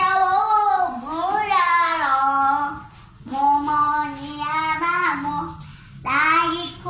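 A boy singing solo into a handheld microphone, with no instruments, in several held, gliding phrases broken by short pauses for breath.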